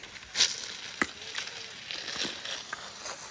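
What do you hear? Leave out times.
A sheet of clear ice cracking and snapping as a gloved hand pries it off a chairlift's icy metal pole.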